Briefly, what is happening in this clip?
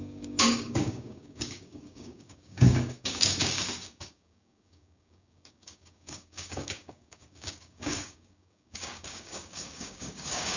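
Cats' paws and claws skittering and scrabbling on a laminate floor in several quick clattering bursts as they pounce after a laser dot.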